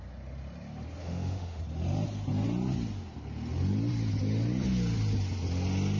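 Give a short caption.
Fiat Abarth 500's small two-cylinder engine revving up and down several times as the car pulls away.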